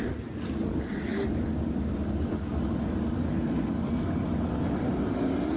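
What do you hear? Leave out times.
A field of winged 305 sprint cars racing on a dirt oval, their 305-cubic-inch V8 engines running hard together.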